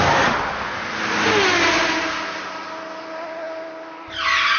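A fast vehicle rushing past, its pitch dropping as it goes by and the sound fading away, with a second short burst of a higher, engine-like note near the end.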